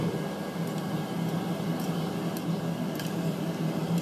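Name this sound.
mechanical hum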